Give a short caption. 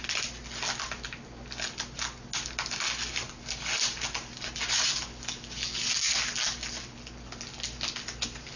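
The wrapper of a jumbo trading-card pack being torn open and crinkled in the hands.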